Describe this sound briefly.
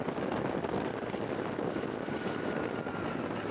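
ATV engine running while the quad is ridden along a dirt trail, with a thin whine that drifts slowly in pitch and a few louder surges.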